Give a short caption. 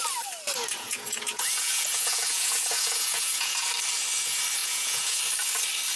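Vacuum cleaner with a brush nozzle running, a steady airy hiss with a constant motor whine.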